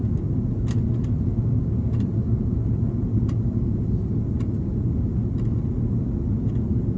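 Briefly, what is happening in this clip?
Steady in-flight cabin noise of an SAS Airbus A330: a low, even drone of engines and airflow heard inside the cabin, with a few faint light ticks.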